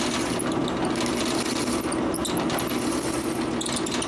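Drill press running a pen mill reversed with sandpaper glued to its face, a hand-held wooden pen blank pressed against it: a steady motor hum under a continuous gritty sanding scrape as the blank's end is trued and the epoxy is cleaned from the brass tube.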